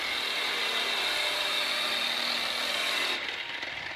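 Handheld rotary polisher running steadily with a whine as it buffs an aluminum semi-truck fuel tank. About three and a half seconds in, the whine briefly turns quieter and duller.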